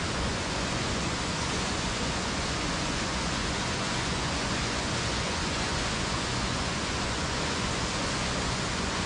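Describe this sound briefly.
Rushing creek water: a loud, steady, unbroken hiss with no separate splashes or other events.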